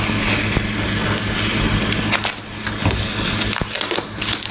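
Plastic masking tape being peeled off freshly painted bodywork: a steady rustling hiss, then a run of sharp crackles and ticks from about two and a half seconds in, over a steady low hum.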